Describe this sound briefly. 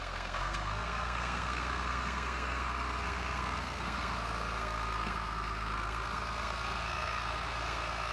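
International 686 tractor engine running steadily as the tractor moves off.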